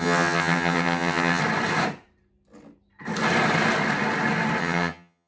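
Thermomix motor running on turbo pulses. Two bursts of about two seconds each, a second apart, chop and mix a thick mix of ripe bananas, dates, oats and pecans.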